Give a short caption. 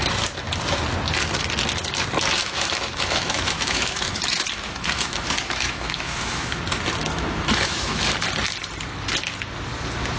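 Green (unroasted) Typica Longberry coffee beans poured by hand from a plastic bag into a plastic tray on a kitchen scale: many small rattles and clicks as the beans drop, with crinkling of the plastic bag.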